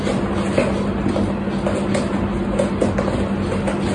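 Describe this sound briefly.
A few faint, scattered clicks and rubbing from a charcoal filter being pressed into the slot in a plastic litter box dome lid, over a steady low hum.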